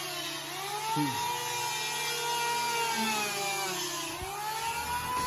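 Corded electric hand planer running as it is pushed along a log floor joist, shaving off a high spot. Its motor whine sags in pitch as the blades bite into the wood and recovers, twice.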